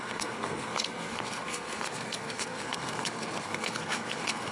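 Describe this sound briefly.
A stack of baseball cards being flipped through quickly by hand, the card stock giving irregular light clicks and flicks.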